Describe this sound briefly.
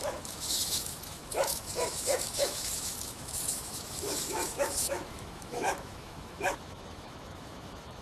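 Small puppy yapping.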